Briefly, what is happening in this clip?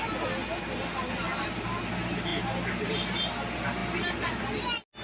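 Inside a moving bus: a steady low engine drone with people chattering in the background.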